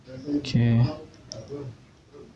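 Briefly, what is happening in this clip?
A few faint, sharp clicks as a smartphone's on-screen keyboard is tapped.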